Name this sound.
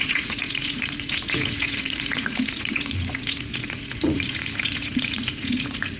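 frying food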